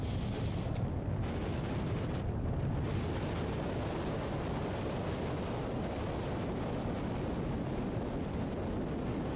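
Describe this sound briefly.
Steady, loud rush of wind on the microphone of a camera mounted on a hang glider's wing in flight: the airflow over the glider buffeting the mic.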